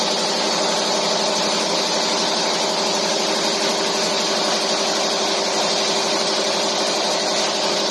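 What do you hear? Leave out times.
Automatic high-speed wire nail-making machine running steadily: a continuous, unchanging mechanical running noise with several steady tones.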